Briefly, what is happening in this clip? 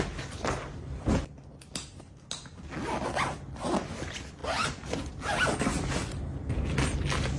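Clothes and a canvas zip-around packing cube being handled: fabric rustling with many short taps and clicks, and zipper runs.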